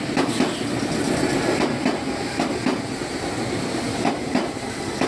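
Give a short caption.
Meitetsu 6000-series-family six-car electric train running into a station over pointwork and slowing.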